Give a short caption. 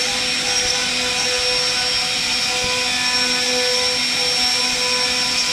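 CNC router spindle running at a steady high speed as a small bit carves a relief design into a solid wood panel: a constant whine made of several fixed tones over the hiss of the cut.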